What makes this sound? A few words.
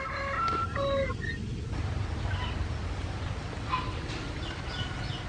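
animal call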